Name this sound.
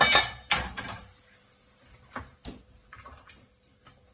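pot lid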